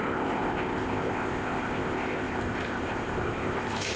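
Steady low background rumble and hiss with no distinct events.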